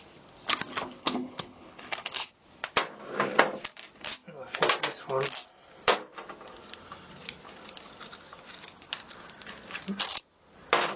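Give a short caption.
Tools and rusty metal parts of a Copeland refrigeration compressor clinking and knocking as it is taken apart: a string of sharp metallic clicks and knocks in clusters, with short pauses.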